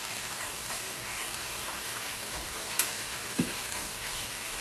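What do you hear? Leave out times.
Steady sizzle of food frying in oil.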